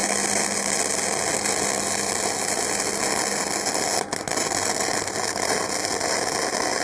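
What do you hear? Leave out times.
Flux-core wire welding arc from a Harbor Freight Easy-Flux 125 welder, crackling steadily as a bead is run on a stainless V-band flange and mild steel pipe.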